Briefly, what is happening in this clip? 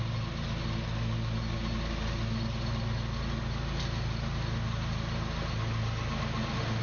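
Scag zero-turn mower running at cutting speed with its blades engaged.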